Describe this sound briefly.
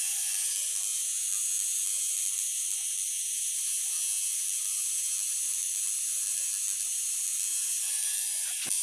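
Cartridge pen tattoo machine running steadily with a high, even buzz as the needle lines ink into the skin of a forearm.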